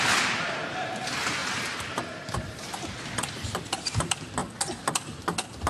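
Table tennis ball striking the table and the players' rubber-faced rackets in a rally: a quick, irregular run of sharp clicks that grows busier over the last few seconds. Under the opening second or so is a crowd murmur in the hall that fades away.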